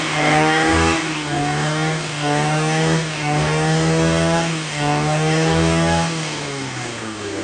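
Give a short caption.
Maruyama BP2520M brush cutter's 25.2 cc engine revved from idle up to full throttle, held high with several brief dips in speed.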